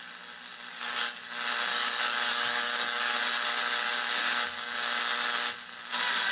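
Static hiss from a tiny AA5 AC/DC AM tube radio's speaker, with a faint steady hum under it, tuned near a weak station. The hiss swells about half a second in and dips out briefly three times as the antenna wiring is handled.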